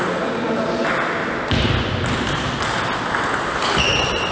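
Table tennis rally: the ball clicks sharply a few times off the rackets and table. A short high-pitched squeak sounds near the end.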